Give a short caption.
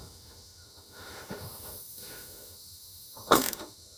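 Scattered sharp metal knocks and clacks, about seven, from handling and fitting a 1988 Ford F-150 cab door on its hinges.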